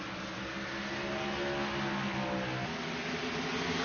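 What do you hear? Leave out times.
Race car engine under acceleration, growing steadily louder with its note rising.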